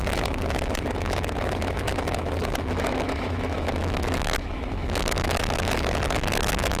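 Heavy wind rumble buffeting a bicycle-mounted camera's microphone while riding at speed, mixed with traffic noise on a wet road as a white van passes close alongside about three and a half seconds in.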